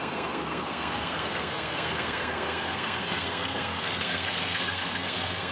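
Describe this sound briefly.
Class 52 'Western' diesel-hydraulic locomotive's twin Maybach diesel engines working as it hauls a passenger train past and away, the engine note slowly rising and falling.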